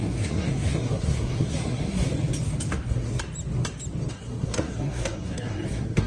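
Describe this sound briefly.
Forge-shop machinery running with a steady low rumble.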